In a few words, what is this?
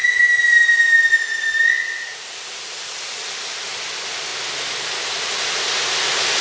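fireworks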